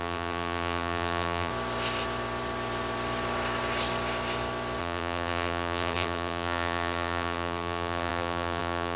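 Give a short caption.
Handheld hot-air gun blowing steadily while shrinking heat-shrink tubing over a wire splice: a steady airflow rush with its fan motor's hum and whine. Brief high squeaks come and go throughout.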